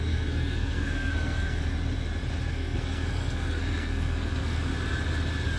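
Motorhome slide-out room retracting: its drive motor runs with a steady whine that winds down with a falling pitch near the end as the slide comes fully in, over a steady low hum.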